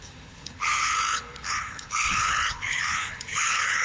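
Carrion crow cawing: a run of about five caws, each about half a second long, beginning about a second in.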